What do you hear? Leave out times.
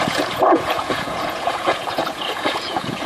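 Dog barking, five short barks spread through, over the splashing and lapping of lake water as a Rottweiler swims.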